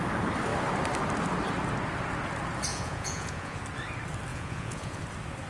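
Outdoor ambience of steady noise, with a few short high bird chirps about two and a half seconds in.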